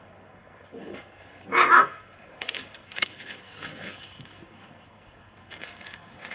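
English Goldendoodle puppy giving one short bark about two seconds in, followed by a few light scuffs and clicks as it plays.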